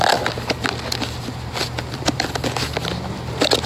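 Plastic storage container being handled and its lid pressed shut: a loud snap about a third of a second in, then scattered lighter plastic clicks and crinkles.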